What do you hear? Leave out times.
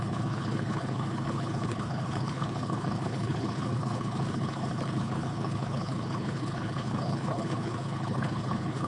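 Small Yamaha two-stroke outboard motor running steadily at low throttle on a jon boat.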